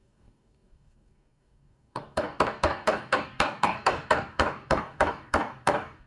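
Small ball-peen hammer tapping a steel roll pin down into an AK trigger held on a wooden block: a fast, even run of about eighteen sharp, ringing strikes, about five a second, starting about two seconds in and stopping near the end.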